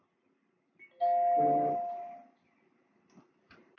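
Phone text-notification ding: one chime tone about a second in that rings out and fades over a little more than a second, followed by a few faint clicks.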